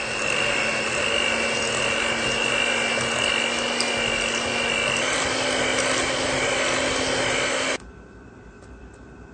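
Electric hand mixer running steadily as its wire beaters cream softened butter and sugar in a glass bowl. Its pitch steps up slightly about five seconds in, and it cuts off suddenly about eight seconds in.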